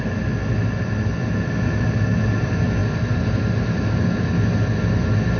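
Steady mechanical hum with several faint, constant high whining tones, unchanging throughout.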